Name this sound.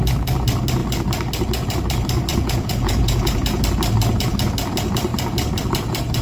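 Stirling engine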